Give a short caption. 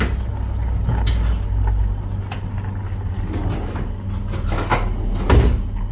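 Kitchen clatter while cooking: a handful of short, sharp knocks and clinks from ingredients and containers being handled, over a steady low hum.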